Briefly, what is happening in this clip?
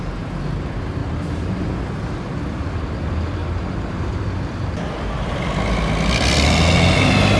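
Heavy semi trucks running, with steady engine and road noise.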